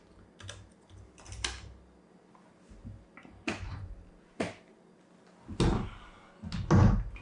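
Scattered clicks and knocks from an Accuracy International AX rifle being handled, lifted and turned around, with two heavier thumps near the end as it is set back down on its bipod and stock on a wooden table.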